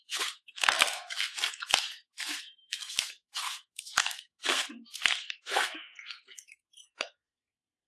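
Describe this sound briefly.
Large mass of homemade slime being stretched, folded and pressed by hand, giving rapid sharp pops and crackles.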